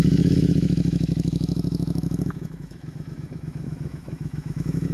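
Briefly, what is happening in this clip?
Triumph Thruxton R's 1200 cc parallel-twin engine through a cat-deleted 2-inch two-into-one exhaust with a Meerkat muffler. It runs loud near the microphone.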